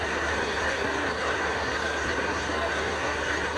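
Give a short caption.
Truck-mounted borewell drilling rig running at steady load during drilling, its diesel engine and air compressor making one loud, unchanging drone with a hiss. Water and rock cuttings are being flushed out of the bore.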